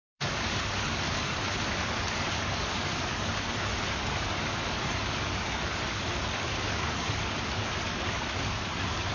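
Water splashing steadily down a small tiered stone fountain, an even rushing patter with a faint low hum beneath. It starts abruptly about half a second in, after silence.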